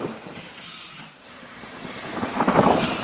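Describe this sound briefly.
Electric Sur-Ron dirt bikes, power-upgraded to 12,000 watts, accelerating hard along a dirt track. Their motor and chain whine rises and falls, mixed with tyre and wind noise, in about six swells.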